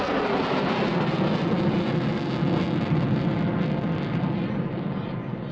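F-14 Tomcat's twin engines in full afterburner passing by with a loud, steady rushing rumble. It comes in abruptly and fades slowly in the last couple of seconds as the highs die away and the jet moves off.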